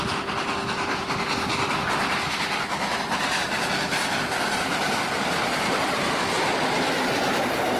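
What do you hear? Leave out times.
Model garden-railway train running on its track: a dense, rapid clickety-clack of the small wheels on the rails, steady throughout.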